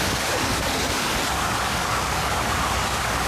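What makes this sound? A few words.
waterfall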